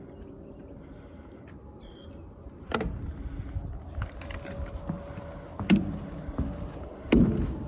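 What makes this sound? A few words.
knocks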